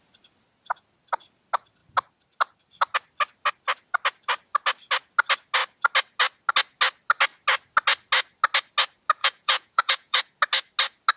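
Caged decoy male red-legged partridge calling: a run of short, rasping notes that starts sparse and speeds up to about four a second, growing louder as it goes.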